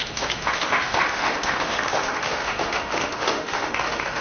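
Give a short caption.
Audience applauding.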